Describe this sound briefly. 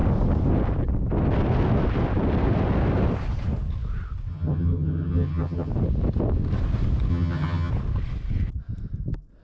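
Wind rushing over an action camera's microphone, with skis hissing and scraping through snow on a fast downhill ski run. The rushing surges and dips throughout.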